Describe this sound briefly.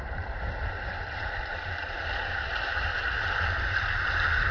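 Waterfall plunging into its pool, heard from under the water.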